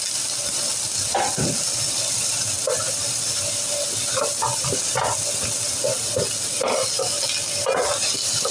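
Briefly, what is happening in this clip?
Peas, diced carrots and edamame sizzling in oil in a nonstick electric skillet, with a steady hiss.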